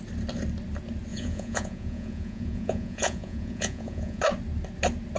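Golden hamster hiccuping: a run of small sharp clicks about two a second, one much louder about four and a half seconds in. The hiccups are a sign of breathing trouble, which the owner suspects comes from the soft paper bedding.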